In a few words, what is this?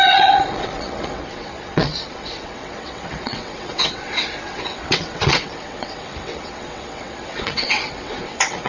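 rooster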